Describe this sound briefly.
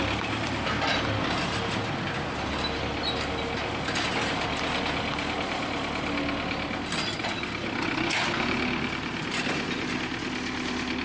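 Diesel engine of a wheeled farm tractor with a front loader running.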